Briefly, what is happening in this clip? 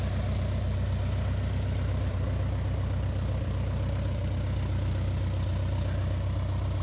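Single-engine propeller airplane's piston engine running steadily at low taxi power as the plane taxis past.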